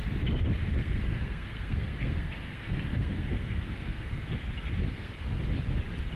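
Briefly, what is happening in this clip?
Outdoor nest-cam ambience: a low, uneven rumble of wind on the microphone, with faint scattered chirps of small birds.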